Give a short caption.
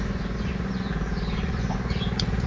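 Small birds chirping repeatedly over a steady low mechanical hum.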